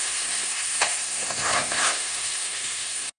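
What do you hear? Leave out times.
Onions, tomatoes and spices sizzling in hot oil in a frying pan as they are stirred with a metal spoon.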